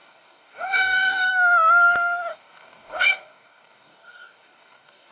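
Orange tabby cat meowing twice. The first is one long, level meow lasting nearly two seconds, about half a second in. The second is a short, louder meow that rises in pitch.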